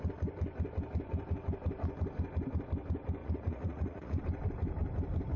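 Small boat engine running steadily, with an even beat of about seven pulses a second.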